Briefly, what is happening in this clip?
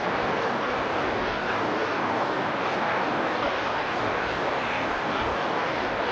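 Mountain creek running steadily, an even rush of flowing water.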